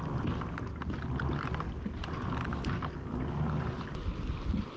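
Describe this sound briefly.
Water sloshing and splashing around a kayak.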